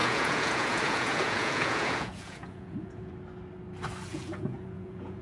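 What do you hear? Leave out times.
Rain falling steadily on a boat's window.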